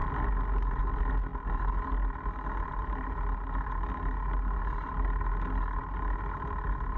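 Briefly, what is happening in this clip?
Mongoose Argus fat bike rolling along a dirt and gravel road: a steady rumble of the wide tyres on the ground, with a constant hum over it and wind on the microphone.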